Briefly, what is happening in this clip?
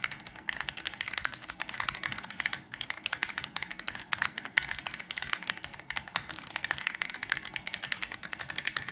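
Fast, continuous typing on a KBDFans Tiger80 mechanical keyboard with lubed Ashkeebs Auralite switches, a polycarbonate plate, no case foam, a tempest tape mod and PBT keycaps. It gives a dense stream of fairly high-pitched key clacks, broken by a few brief pauses.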